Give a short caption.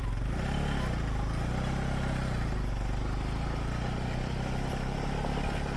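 Motorcycle engine running steadily while riding.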